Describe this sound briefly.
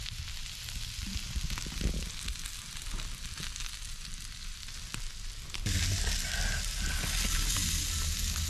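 Meat sizzling on a hot stone slab over a wood fire.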